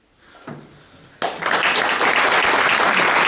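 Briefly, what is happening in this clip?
Audience applauding in a small hall. A brief hush.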